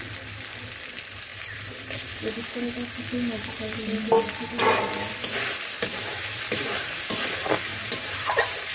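Spice paste and chopped tomato sizzling in an aluminium kadai while being fried down (kasha), the hiss growing about one and a half seconds in. From about halfway a metal spatula stirs it, scraping and clicking against the pan.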